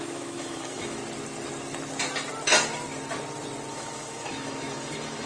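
Thick masala gravy bubbling in a pan on the stove. A few sharp clicks come between two and three seconds in, the loudest near three seconds.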